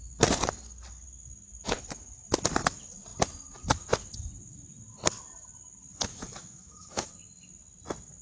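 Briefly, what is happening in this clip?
Spotted doves fighting: sharp wing slaps and flapping over a steady high whine.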